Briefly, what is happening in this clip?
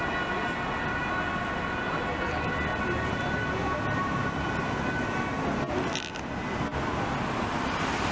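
Ambulance two-tone siren, loud, switching back and forth between a high and a low pitch.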